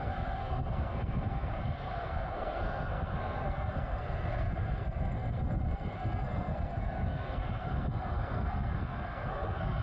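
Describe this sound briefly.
Airbus A321neo jet airliner's twin turbofan engines at take-off thrust: a steady, loud jet noise with a deep rumble as it rolls down the runway, lifts off and climbs away.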